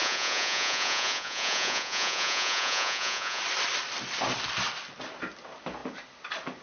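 A thin plastic bag crinkling and rustling as it is handled to wrap a half head of cabbage. The rustling stops about five seconds in, leaving a few light knocks and clicks.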